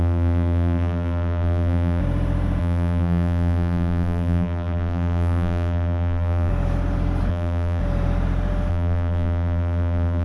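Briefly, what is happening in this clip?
Compact excavator's diesel engine running steadily at working speed while the arm and bucket dig, with a steady whine over the engine sound.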